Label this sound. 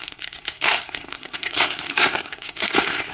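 plastic wrapper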